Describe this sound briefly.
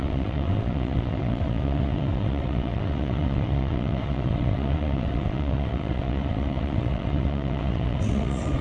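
Newag Griffin electric locomotive standing at an underground platform.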